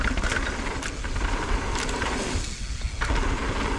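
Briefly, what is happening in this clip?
Mountain bike rolling fast down a packed-dirt trail: tyres on dirt and the bike rattling over bumps, under a heavy low rumble of wind on the camera microphone.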